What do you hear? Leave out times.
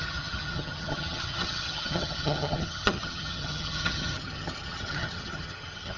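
Fishing boat engine running steadily under wind and water noise as the boat travels across open sea.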